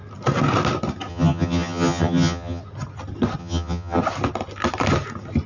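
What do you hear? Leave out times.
Scissors slitting the packing tape on a cardboard shipping box, with tape tearing and cardboard flaps scraping and rustling as the box is worked open.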